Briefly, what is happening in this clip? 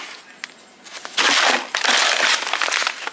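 Foil insulation liner and cardboard packaging crinkling and rustling as a delivery box is unpacked by hand, in repeated bursts with short pauses.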